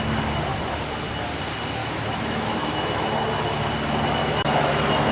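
Helicopter in flight: a steady drone of engine and rotor with a thin, high turbine whine over it, growing slightly louder near the end.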